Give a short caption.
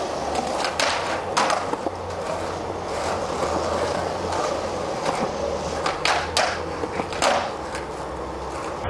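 Skateboard wheels rolling on concrete, with a series of sharp cracks of the tail popping and the board landing.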